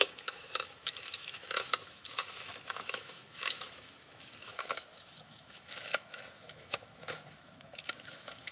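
Orange halves pressed and twisted by hand on a plastic citrus reamer: an irregular run of sharp clicks and crunches as the fruit grinds against the ridged cone, thinning out near the end.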